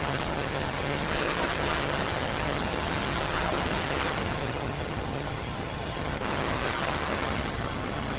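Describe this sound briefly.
Ocean surf.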